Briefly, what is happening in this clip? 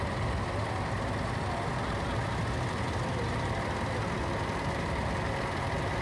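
Several tractor engines running at low revs as a line of tractors rolls slowly past, a steady, unbroken engine drone with no let-up.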